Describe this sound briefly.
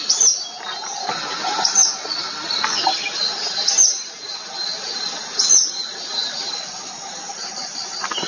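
Bird calls over a steady, high-pitched insect drone.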